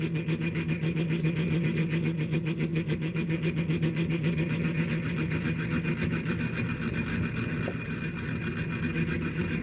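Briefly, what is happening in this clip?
Motor-driven A.D. Vance No. 12 blacksmith's drill press running steadily with a low hum, its bit cutting into steel as it is fed down by hand without the automatic feed.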